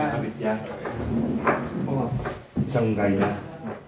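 Men talking, with a short sharp knock about one and a half seconds in.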